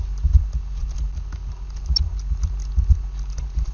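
Typing on a computer keyboard: an irregular run of keystrokes, heard mostly as soft thuds with faint clicks.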